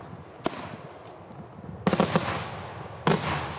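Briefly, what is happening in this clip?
Daytime aerial firework shells bursting overhead one after another.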